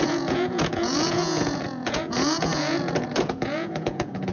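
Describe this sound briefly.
Nissan 350Z V6 engines held on a two-step launch limiter: rapid crackling and banging from the exhausts while the revs bounce up and down over and over.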